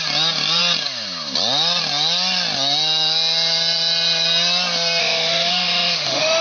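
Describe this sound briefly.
Stihl MS 881 two-stroke chainsaw cutting into a red mahogany trunk at full throttle. Its engine pitch dips and recovers repeatedly.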